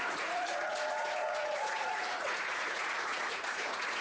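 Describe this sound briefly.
Theatre audience and cast applauding steadily, a dense unbroken clapping.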